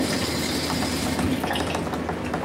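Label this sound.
water tap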